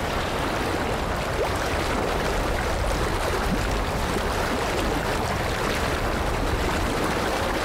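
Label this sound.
water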